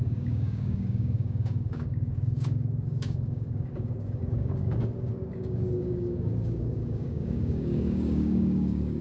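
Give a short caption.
A steady low rumble.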